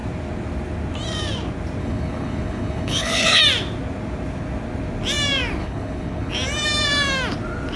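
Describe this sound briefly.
Young kitten meowing.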